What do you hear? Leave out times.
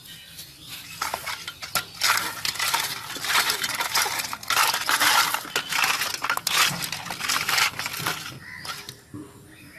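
Hands rubbing salt into whole koi fish (climbing perch) in a steel plate.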